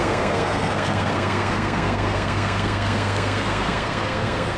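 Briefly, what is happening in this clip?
Mercedes-Benz convertible's electro-hydraulic soft top folding down.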